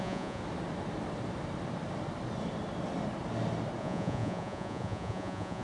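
Steady outdoor background noise: a low, fluctuating rumble under an even hiss.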